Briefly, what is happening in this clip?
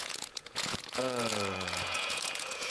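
Plastic packaging and bubble wrap crinkling and rustling as it is handled and pulled open.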